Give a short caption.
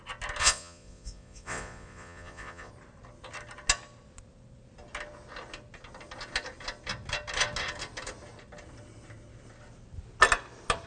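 Steel bolts, washers and lock washers clinking and rattling as they are handled and fitted by hand through a steel tire carrier's mounting plate.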